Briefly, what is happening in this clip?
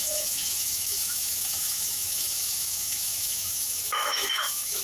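Chopped onions sizzling in hot oil in a steel kadai, a steady faint hiss.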